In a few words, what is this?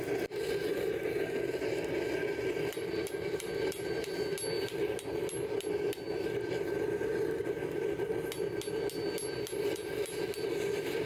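hammer on anvil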